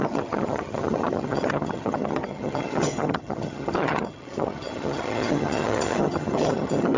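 Tail end of a CN intermodal freight train rolling past, the wheels of its last container well cars clattering over the rails in an irregular run of sharp knocks.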